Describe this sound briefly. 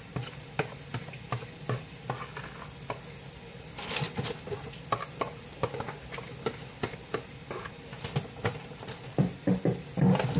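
Marinated chicken feet being scraped by hand out of a plastic mixing bowl into a foil-lined pan.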